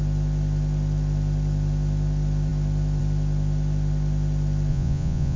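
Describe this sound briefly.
Steady electrical mains hum with a stack of buzzing overtones and faint hiss, unchanging throughout; no sound from the scene itself is on the track.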